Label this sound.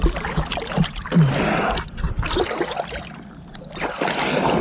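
swimming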